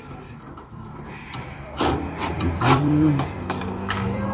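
Cordless 18V drill-driver working at screws inside a heat pump's sheet-metal cabinet. A short whir rises and falls in pitch about three seconds in, amid scraping and light knocks of the tool against metal.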